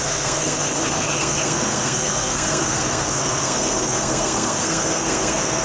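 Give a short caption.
Chorus of forest insects: a steady, high-pitched drone that holds unchanged throughout.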